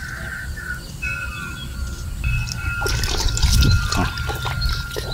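A plastic bag rustling and crackling as it is handled, loudest about three to four seconds in, over a faint steady high tone.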